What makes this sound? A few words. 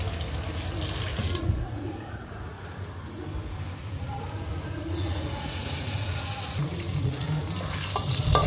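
wok frying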